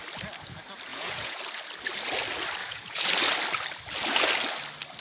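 Small waves washing at the lake's edge, swelling louder about three seconds in and again past four seconds, with faint voices in the background.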